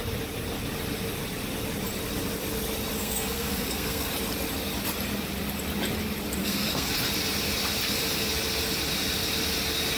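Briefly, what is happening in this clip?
A 2015 Kia Sportage's 2.4-litre four-cylinder engine idling steadily.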